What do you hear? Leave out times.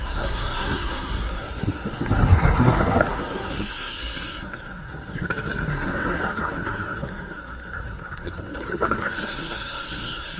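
Scuba diver breathing through a regulator, heard underwater.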